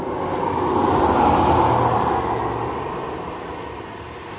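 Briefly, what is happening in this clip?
Car passing on the road in front.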